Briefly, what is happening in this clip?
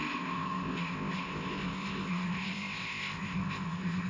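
Touring race car's engine under hard acceleration, heard from inside the cabin.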